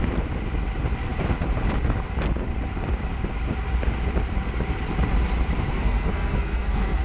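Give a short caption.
Heavy, steady wind noise buffeting the microphone of a camera on a road bike riding fast in a race pack, strongest at the low end.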